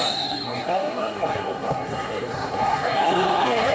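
Footballers' voices shouting calls across the pitch, in short bursts, with a single dull thud about two seconds in.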